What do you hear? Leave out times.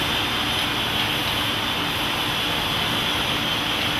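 Steady hum and rushing noise of a factory hall.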